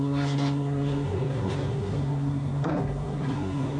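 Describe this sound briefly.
A click as the doorbell button is pressed.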